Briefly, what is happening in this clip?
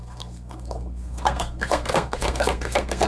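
Tarot deck being shuffled by hand.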